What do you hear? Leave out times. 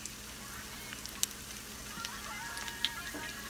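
Pork ribs frying in hot oil in a pan: a faint steady sizzle with scattered crackles and pops of spattering oil.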